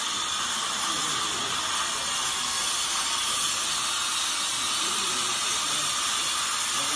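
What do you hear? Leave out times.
Hydraulic fibre baler's power unit running steadily: an even motor whine over a constant hiss.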